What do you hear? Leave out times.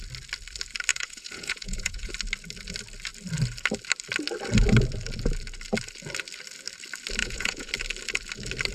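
Water sloshing and gurgling, muffled as heard through an underwater camera housing, with uneven low rumbles as the swimmer moves.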